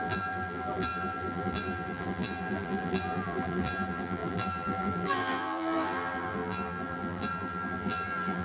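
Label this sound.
locomotive bell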